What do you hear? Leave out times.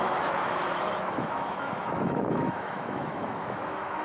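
Road traffic.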